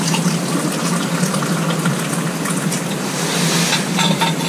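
Tea being poured from a stainless steel thermos into a metal cup, a faint running trickle of liquid. A few light clicks come about four seconds in as the thermos is tipped back upright.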